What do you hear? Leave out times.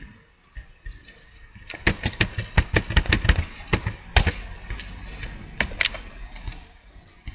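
Computer keyboard typing.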